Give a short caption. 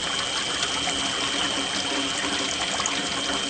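Steady rainfall with trickling water and scattered drop ticks, over a faint steady high-pitched tone.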